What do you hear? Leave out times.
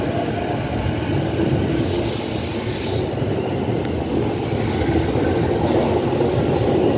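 JR East E233-series electric train pulling in along the platform, with a rumbling run and a pitched whine from its motors and wheels.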